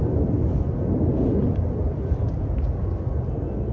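Steady low rumbling background noise outdoors, with no distinct events.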